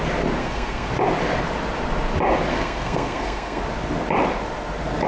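Knife cutting a bell pepper into dice on a cutting board: a handful of separate knocks a second or more apart.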